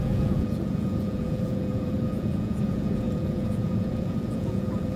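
Steady cabin rumble of an Airbus A340-300 taxiing, its four CFM56 engines at idle, with a faint steady whine over the low roar.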